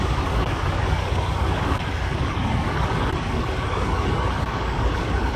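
Steady outdoor vehicle noise with a strong low rumble, continuous and without pauses.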